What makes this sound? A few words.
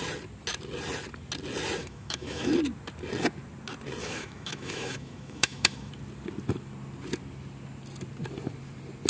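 chainsaw file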